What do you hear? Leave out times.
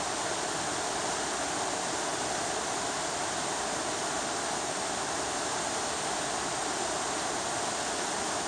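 Rupert River rapids rushing over rocks: a steady, unbroken rush of whitewater.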